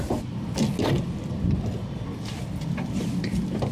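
A few light knocks and clicks from work on an SUV's door, the sharpest about a second in.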